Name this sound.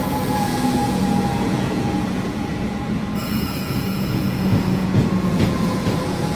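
electric train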